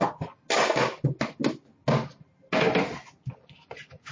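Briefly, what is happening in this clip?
Hands handling a metal trading-card tin and cards: a string of short rustles, scrapes and clacks as the tin is opened, cards are slid out and set down, and the tin is put back.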